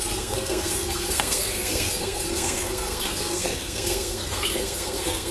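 A steady rushing background noise with a low hum underneath, unchanging throughout.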